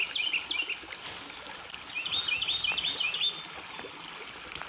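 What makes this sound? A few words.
bird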